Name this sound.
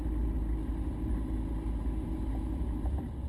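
aircraft engine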